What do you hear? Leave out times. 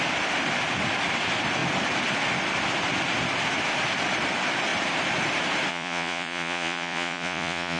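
Broad waterfall pouring over rock ledges into a churning pool.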